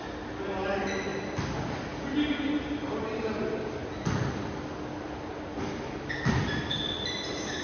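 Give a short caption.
A basketball bouncing and thudding on an indoor court floor, in irregular strikes through the whole stretch, with echo from the hall.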